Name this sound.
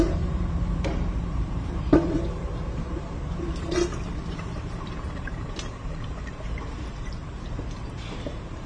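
oil mill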